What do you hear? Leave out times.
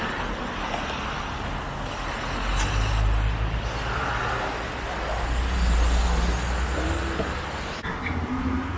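Road traffic.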